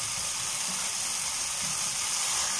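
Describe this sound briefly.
Spiced tomato and chilli masala sizzling in oil in a steel pan.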